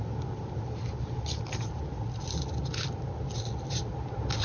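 Paper and lace being handled and pressed down by hand: a few short, soft rustles and crinkles over a faint steady low hum.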